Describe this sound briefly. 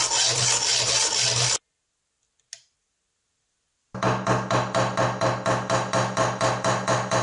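Fine-toothed hacksaw rasping back and forth in quick, even strokes, cutting off the protruding metal pins that hold a new beech-wood screwdriver handle. Later comes a stretch of hammer strikes peening the pins over.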